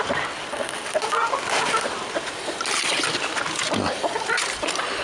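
Farmyard fowl clucking, with scattered rustles and a sharp click near the end.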